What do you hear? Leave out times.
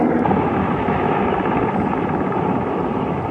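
Sikorsky UH-60 Black Hawk helicopter's twin-turbine engines and rotors running while it hovers with a chairlift tower section slung on a long line.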